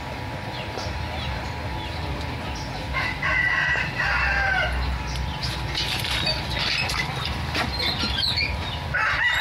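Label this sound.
rooster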